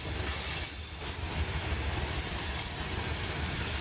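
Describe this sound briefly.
Norfolk Southern mixed freight train rolling past: tank cars, covered hoppers and boxcars running steadily over the rails, with a steady high-pitched squeal from the steel wheels and a clatter of wheels over the rail joints.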